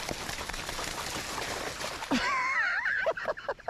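A hooked cownose ray thrashing at the surface beside a kayak, splashing water hard for about two seconds. The splashing then dies down into a run of quick, even ticks near the end.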